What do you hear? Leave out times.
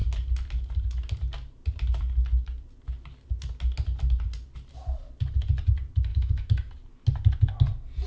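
Typing on a computer keyboard: quick runs of keystroke clicks with low thuds under them, broken by short pauses.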